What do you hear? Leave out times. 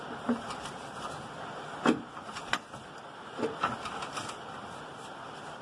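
A few scattered metallic clicks and knocks from hand tools being handled while a torque wrench is readied for the control-arm bushing bolts, over a faint steady workshop hiss.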